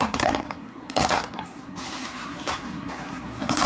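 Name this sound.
pebbles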